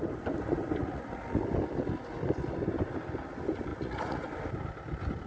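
New Holland backhoe loader's diesel engine running under load as the backhoe arm digs, with wind buffeting the microphone.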